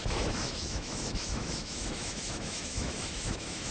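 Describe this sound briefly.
Blackboard duster rubbing back and forth across a chalkboard, a steady scratchy hiss.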